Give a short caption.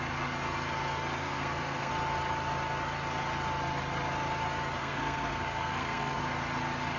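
A small engine running steadily at constant speed, with a steady high whine over its drone.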